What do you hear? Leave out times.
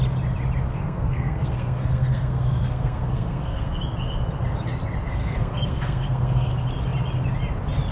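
Small songbirds chirping and calling over and over, short bright notes over a steady low outdoor rumble.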